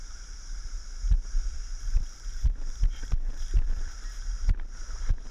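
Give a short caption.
Shallow stream flowing steadily while someone wades through it: water sloshes and low thuds and knocks come from steps and handling.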